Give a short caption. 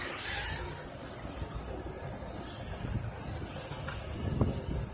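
1/10 electric RC touring cars (a Tamiya TRF419 and a Serpent S411 on 13.5T and 8.5T brushless motors) lapping the track. Their high-pitched motor and gear whine rises and falls again and again as they accelerate and brake through the corners.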